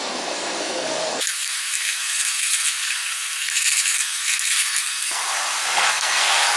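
Small metal clicks and clinks of a steel screw-and-nut screw chuck being fitted into the jaws of a four-jaw lathe chuck, starting about one and a half seconds in, after a faint hiss.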